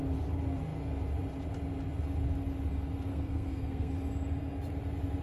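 Bus engine and drivetrain running as the bus drives along, heard from inside the cabin: a steady low drone with a constant whine over it.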